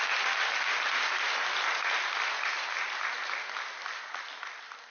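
Audience applauding with dense, steady clapping that fades away gradually toward the end.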